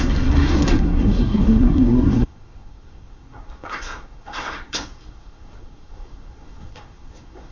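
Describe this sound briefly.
Clicks and clatter of coins and goods being handled at a convenience-store counter over a loud low rumble.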